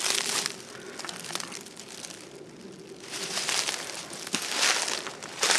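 Footsteps crunching through dry fallen leaves on a forest floor, an uneven run of steps with a quieter lull about midway.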